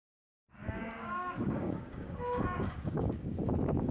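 Dairy cows mooing in a barn, several held calls overlapping, starting just under a second in. Knocks and clatter grow louder over the last second.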